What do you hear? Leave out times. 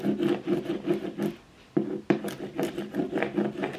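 Stiff dish brush scrubbing over an old painted wooden window frame in quick, irregular rasping strokes with short pauses, knocking off loose, flaking paint chips.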